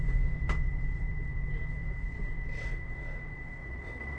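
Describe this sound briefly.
A steady high-pitched tone rings over the low hum of a bus heard from inside.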